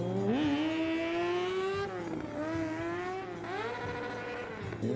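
Kawasaki sport motorcycle engine revving during stunt riding, its pitch climbing and falling in several swells.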